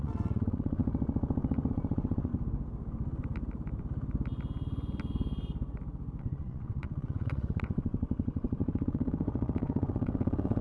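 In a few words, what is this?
motorcycle engine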